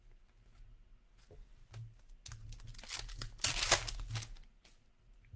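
A hockey card pack's wrapper being torn open: a crinkly tearing lasting about two seconds midway through, with light clicks of cards being handled before and after.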